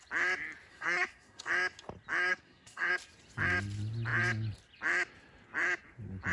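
Live decoy hen duck calling to drakes: a long, evenly paced series of about ten quacks, a little under two a second.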